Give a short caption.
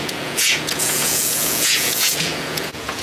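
Milking unit hissing as vacuum sucks air through the open teat cups while they are put onto a cow's udder.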